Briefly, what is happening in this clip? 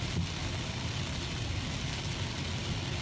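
Heavy rain on a moving car and tyre noise on the wet road, heard from inside the cabin over a steady low engine and road rumble.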